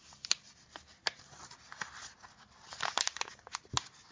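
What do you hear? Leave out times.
A sheet of paper rustling and crinkling as hands fold it and pull the folded diamond open into a traditional paper boat, with irregular crisp crackles.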